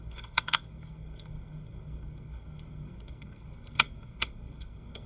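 Small screwdriver driving a screw back into a laptop's I/O board: a few sharp light clicks, a quick cluster about half a second in and two more later on, over a faint steady low hum.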